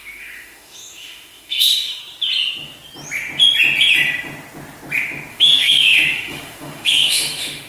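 Rival red-whiskered bulbuls calling at each other: quick short chirps and warbled phrases, sparse at first, then loud and frequent from about one and a half seconds in.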